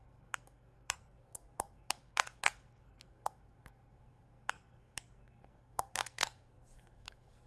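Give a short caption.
Metal nail rings tapping and clicking on a smartphone.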